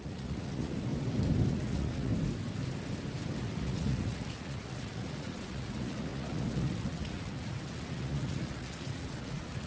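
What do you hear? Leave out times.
Steady rain with low rolling thunder.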